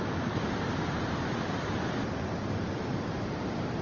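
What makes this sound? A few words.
river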